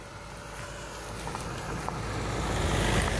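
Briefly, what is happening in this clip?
A car driving past on a narrow track.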